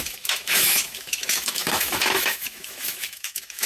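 Box cutter slitting the packing tape on a cardboard carton, then the cardboard flaps being pulled open: a string of short, irregular scrapes and clicks.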